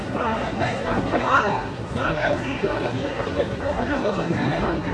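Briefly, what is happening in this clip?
Several people talking over one another, a run of overlapping chatter with no clear words.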